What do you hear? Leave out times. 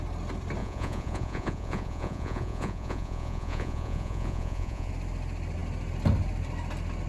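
Side-loader garbage truck's diesel engine revving to drive the hydraulic lifting arm.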